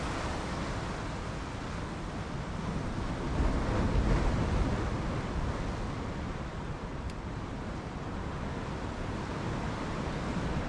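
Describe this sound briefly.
Sea surf washing against the rocks, mixed with wind on the microphone.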